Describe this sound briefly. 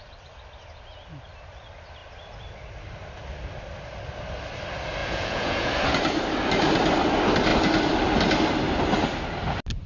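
Regional passenger trains passing on the line.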